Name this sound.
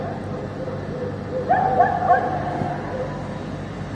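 dog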